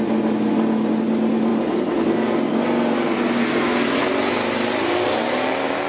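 MotoGP racing motorcycle engine running at high revs. The note holds steady, drops about one and a half seconds in as the revs fall, then climbs again through the last couple of seconds as the bike accelerates.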